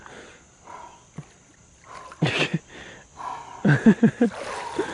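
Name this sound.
wading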